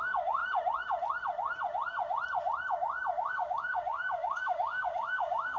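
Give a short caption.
Emergency-vehicle siren on a fast yelp.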